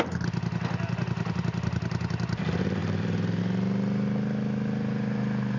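Tracked ATV engine idling with a steady pulse, with one sharp click just after the start. A little under three seconds in, it revs up slightly and holds at the higher speed.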